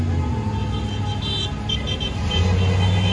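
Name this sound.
pickup truck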